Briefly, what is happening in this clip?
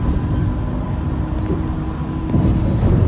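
Tram running along its track, heard from inside the car.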